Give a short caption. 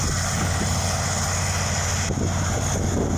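Diesel engine of an ACO articulated four-wheel-drive tractor running steadily under load as it pulls a planter, a constant low engine hum that holds the same pitch throughout.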